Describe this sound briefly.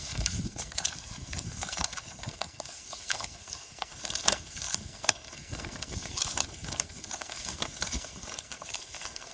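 Hands rubbing coarse salt and chili flakes into whole climbing perch on a woven bamboo tray.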